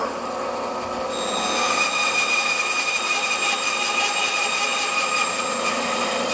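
Bandsaw running and cutting into a piece of pale hardwood, a steady machine whine. A higher-pitched singing tone joins from about a second in while the blade is in the wood, and fades just before the end.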